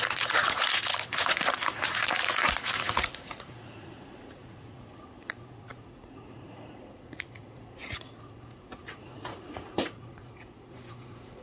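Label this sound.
foil wrapper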